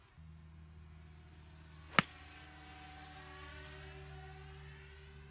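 Camera drone's propellers humming steadily while it hovers, with one sharp crack about two seconds in: a Ping i20 8-iron striking a golf ball off the tee.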